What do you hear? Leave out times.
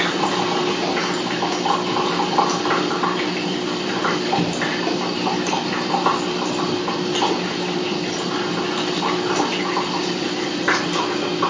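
Ragdoll kittens' claws scrabbling and catching on a wool rug and a crocheted tablecloth as they play: many small irregular scratchy ticks over a steady room hum and hiss.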